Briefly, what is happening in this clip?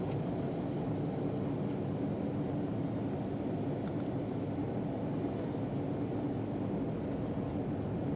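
Steady cabin noise inside a Boeing airliner on approach: a constant jet-engine and airflow rush.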